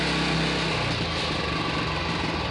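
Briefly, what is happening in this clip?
Orec BC70 hammer knife mower's Mitsubishi 8-horsepower engine running steadily after being started.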